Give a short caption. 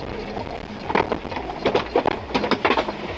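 Car rolling slowly over a dirt road, a steady low rumble that dies away as it comes to a stop.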